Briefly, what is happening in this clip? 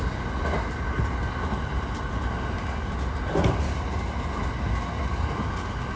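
Train running on rails: a steady, loud rumble with a few scattered knocks of the wheels.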